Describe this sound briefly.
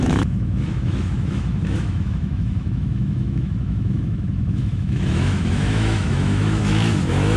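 ATV engine running under load, its revs rising and falling again and again as it is ridden through mud.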